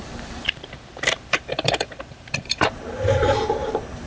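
A quick run of light clicks and taps of hard plastic and metal as a dovetail router bit is handled in its clear plastic case, with one sharper knock about three seconds in, followed by a soft rustle.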